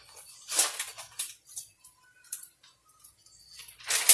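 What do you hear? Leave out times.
A clear plastic bag crinkling and rustling in bursts as it is handled and opened.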